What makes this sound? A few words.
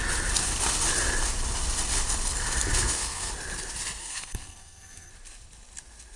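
footsteps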